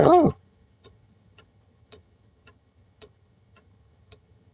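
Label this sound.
clock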